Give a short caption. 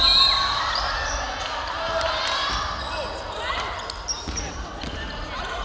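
A basketball bouncing on a hardwood gym floor, with scattered shouts and calls from players echoing around a large hall.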